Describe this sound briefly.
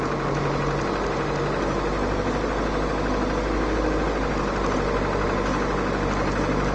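Land Rover Defender 110's 300Tdi 2.5-litre four-cylinder turbodiesel running steadily as the vehicle creeps down a steep snowy descent, heard from inside the cab.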